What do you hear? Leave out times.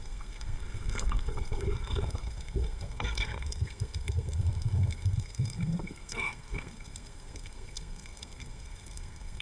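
Underwater sound picked up by a diver's camera in its housing: muffled swishing and rushing water as the spearfisher swims, with scattered clicks and knocks.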